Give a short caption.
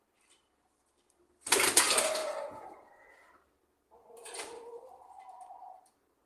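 Chickens: three short bursts of noise.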